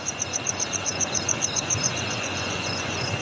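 Insects chirping at night: a rapid, even, high-pitched pulsing of about nine pulses a second over a steady high whine and background hiss. It cuts off abruptly just before the end.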